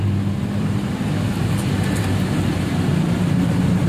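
Steady low mechanical hum, with a few faint clicks about two seconds in.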